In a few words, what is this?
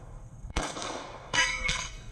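pistol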